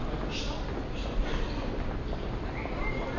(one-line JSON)
{"title": "Düsseldorf, HBF, Haupteingangshalle - düsseldorf, hbf, haupteingangshalle", "date": "2009-01-24 16:19:00", "description": "At the main entrance of the main station.\nsoundmap nrw: social ambiences/ listen to the people - in & outdoor nearfield recordings", "latitude": "51.22", "longitude": "6.79", "altitude": "44", "timezone": "Europe/Berlin"}